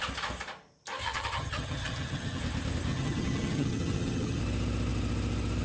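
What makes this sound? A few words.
motorcycle engine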